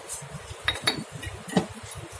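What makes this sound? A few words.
vulcanizing clamp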